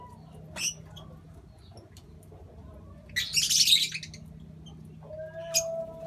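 Lovebirds on the aviary floor, with a loud harsh squawking burst about three and a half seconds in and a sharp click near the start. A steady tone begins about five seconds in and holds.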